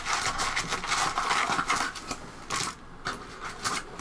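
Foil trading-card packs crinkling and scraping against the cardboard as they are handled and pulled from an opened hobby box, in a run of short, faint crackles.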